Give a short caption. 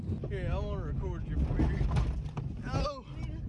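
Inside a small car driven hard over a rough dirt trail on three flat tires: a loud, steady rumble of engine, tyres and the jolting body.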